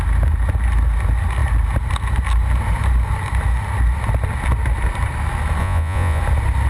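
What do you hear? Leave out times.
Honda Rancher ATV engine heard from a rack-mounted GoPro, running through mud trails.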